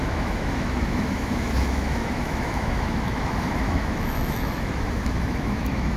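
Steady city street traffic noise from passing vehicles.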